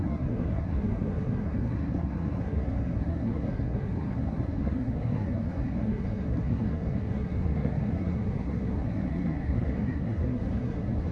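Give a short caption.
Airbus A350 cabin noise.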